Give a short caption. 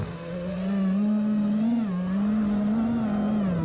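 FPV quadcopter's motors and propellers whining, the pitch repeatedly rising and falling as the throttle is worked.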